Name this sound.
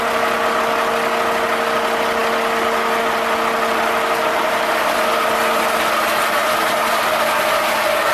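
tractor engine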